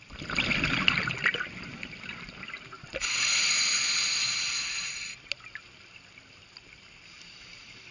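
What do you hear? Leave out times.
Scuba diver breathing through a regulator underwater.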